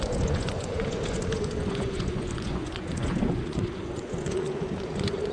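Strong winter wind gusting and buffeting the microphone, with a steady, slightly wavering drone of wind howl over it.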